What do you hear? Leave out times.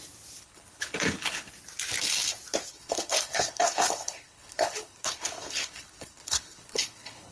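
Cardstock being handled on a wooden tabletop: rustling and sliding of paper, with scattered small clicks and taps from tools and tiny metal parts.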